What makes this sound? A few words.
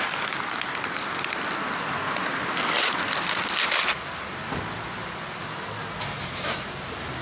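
food wrapper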